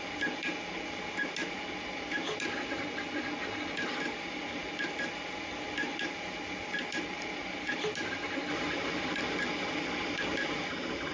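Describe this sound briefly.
Artillery Genius Pro FDM 3D printer printing at 90 mm/s: its stepper motors hum and whine in shifting tones over a steady fan hiss.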